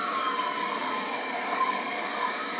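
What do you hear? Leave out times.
FDNY ambulance siren on a slow wail.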